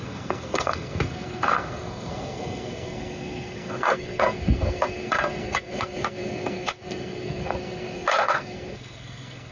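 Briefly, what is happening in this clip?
A car's tyres slowly rolling over and crushing small objects on pavement.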